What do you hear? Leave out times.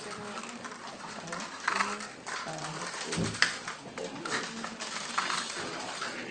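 Low background chatter of several students talking among themselves in a classroom, with a few light clicks and taps scattered through it.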